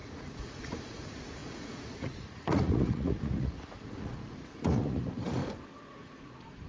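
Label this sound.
knocks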